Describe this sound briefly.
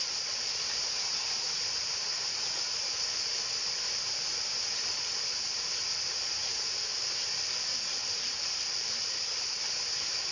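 Flowing water rushing steadily, like a stream or small waterfall, with a continuous high-pitched shrill hiss on top.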